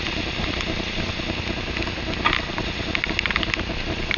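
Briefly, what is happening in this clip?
Steady wash of a mountain bike rolling over a wet road in the rain.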